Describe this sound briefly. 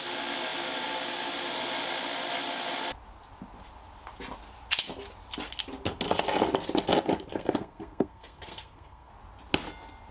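Belt grinder running steadily while a knife blade is ground on its rotary platen wheel to convex the bevels.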